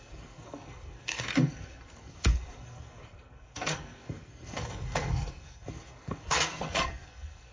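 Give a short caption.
Handling noise: scattered knocks, clicks and rustling as a gloved hand moves the camera and touches nearby surfaces.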